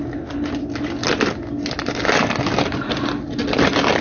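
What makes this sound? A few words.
wrapping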